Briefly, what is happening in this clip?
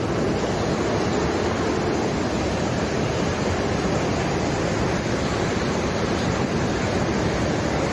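Steady, loud rush of flowing water, even and unbroken throughout.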